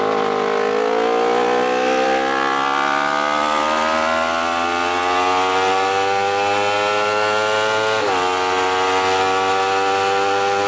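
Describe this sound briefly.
Race motorcycle engine at high revs under hard acceleration.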